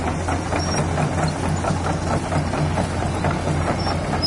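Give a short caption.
Kobelco crawler excavator's diesel engine running steadily at a loud, even level with a low, constant hum while the machine works.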